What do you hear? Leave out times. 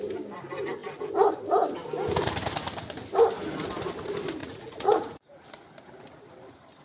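Domestic pigeons cooing again and again in a loft, with wing flapping and rustling among them.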